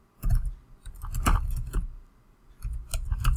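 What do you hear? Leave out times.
Typing on a computer keyboard: irregular bursts of key clicks with short pauses between them.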